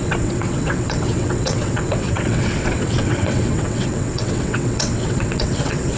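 Light, irregular clicks and ticks as the threaded knob of a plastic Chain Monkey chain-tensioning tool is unscrewed by hand, loosening the tool on a motorcycle drive chain. One sharper click about four and a half seconds in.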